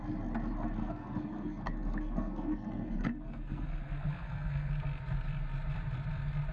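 A 7¼-inch gauge miniature railway train running along the track, its wheels clicking over rail joints. About three seconds in it enters a tunnel, and the sound settles into a steady low hum.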